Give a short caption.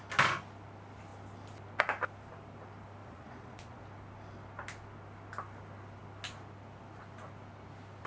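A few sharp clicks of metal chocolate scrapers knocking together.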